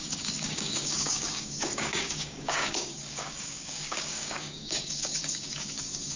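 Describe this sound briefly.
Hands squeezing and kneading wet red dirt in water: gritty, squelching squishes coming in quick irregular bursts.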